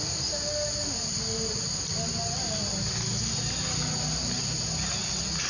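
Steady, high-pitched drone of insects such as crickets or cicadas.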